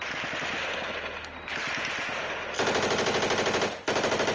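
Machine gun firing long bursts of automatic fire: a sustained rattle, then two rapid bursts of about a second each near the end, with a short break between them.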